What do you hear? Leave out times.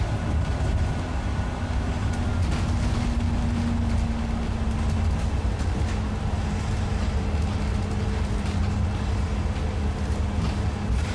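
Bus on the move, heard from inside: a steady engine and road rumble with a faint whine that slowly shifts in pitch and a few light knocks and rattles.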